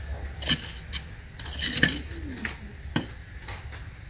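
Small metal hand rake scratching and scraping in loose soil, a handful of faint, sharp scratchy clicks at irregular intervals.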